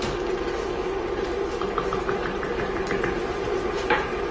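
Pasta simmering in chicken stock and cream in a pot, bubbling steadily over a low hum, with a run of small pops a couple of seconds in and a single knock near the end.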